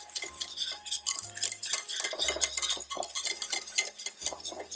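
Wire whisk stirring a nearly finished custard in a stainless steel saucepan, the wires clicking and scraping rapidly against the pan.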